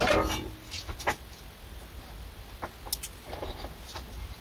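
The metal chassis and circuit board of a small mixer being handled: a loud clunk with a brief metallic ring about a quarter second in, a smaller knock about a second later, then a few faint clicks.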